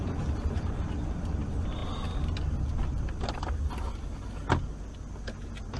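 Low road and engine rumble inside a car as it slows down, with a few light clicks and one sharper knock about three-quarters of the way through.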